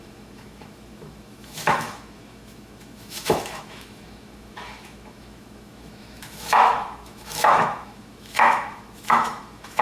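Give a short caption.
Chinese cleaver chopping bok choy on a wooden cutting board.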